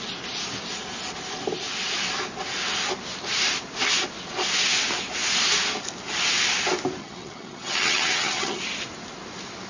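A rag rubbed back and forth over a cypress wood slab, wiping on penetrating epoxy to seal it: a series of rubbing strokes about one a second that stop shortly before the end.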